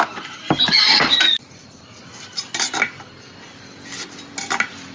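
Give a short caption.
Steel speed square clinking and tapping on wooden beams as lines are marked out, with scattered knocks of the timber being handled on the bench.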